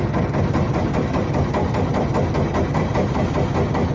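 Boat engine running steadily while the boat is under way, with a fast, even beat.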